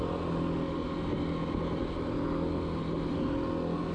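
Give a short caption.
Kawasaki KLX300 dirt bike's single-cylinder four-stroke engine running steadily under way.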